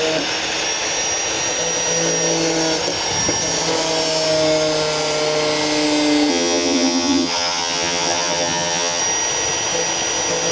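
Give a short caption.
Angle grinder with a sanding disc running and sanding a wooden board: a steady high motor whine over a dense grinding noise.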